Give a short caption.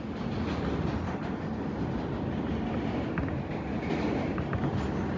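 New York City subway train running on the rails.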